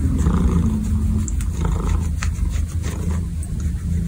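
Tabby cat purring steadily as it is scratched and stroked: a low, even, pulsing rumble of a contented cat.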